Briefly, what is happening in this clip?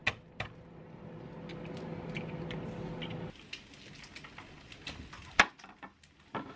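Kitchen work sounds.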